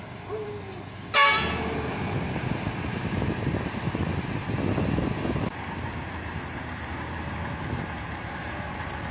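One short, loud vehicle-horn blast about a second in. It is followed by the steady engine noise of a six-wheeled military cargo truck rolling past, loudest about halfway through.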